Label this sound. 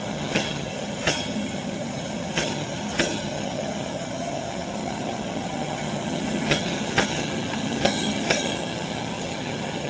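train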